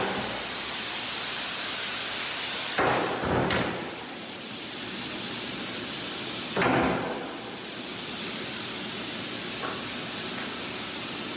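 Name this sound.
sledgehammer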